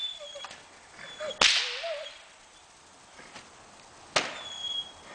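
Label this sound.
whip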